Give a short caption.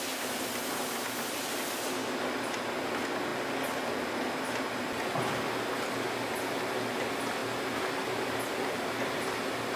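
Stelron conveyor walking beam assembly chassis running.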